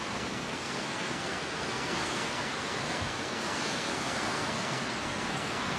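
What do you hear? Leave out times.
Heavy rain and gusting wind in a storm, a steady hiss.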